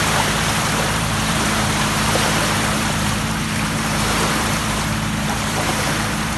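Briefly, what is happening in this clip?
Small waves lapping and washing up on a sandy lake shore in a steady wash of water noise, with a constant low hum underneath.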